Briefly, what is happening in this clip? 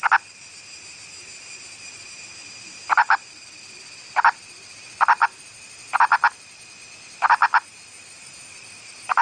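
Indian purple frog (Nasikabatrachus sahyadrensis) calling.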